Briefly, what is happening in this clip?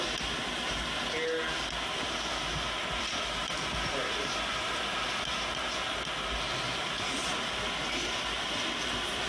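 Steady hiss and low hum of an old camcorder recording, broken by scattered sharp snaps as karate students move through their form, with a few faint voices now and then.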